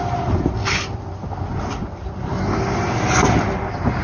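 Subaru Forester's flat-four engine running at low revs as it crawls over boulders, with tyres and underbody crunching on rock. There is a sharp knock about a second in and a louder one about three and a half seconds in.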